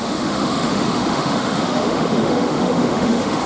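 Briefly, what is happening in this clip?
A long freight train of covered open-top wagons rolling past at speed behind an electric locomotive: a steady heavy rumble with the clickety-clack of wheels over rail joints.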